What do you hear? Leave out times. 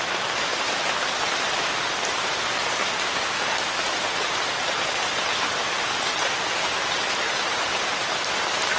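Light rain falling steadily: an even hiss of rain with scattered individual drops tapping now and then.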